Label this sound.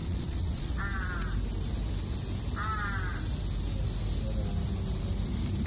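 crow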